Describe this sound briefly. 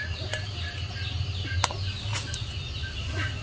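Bird calls.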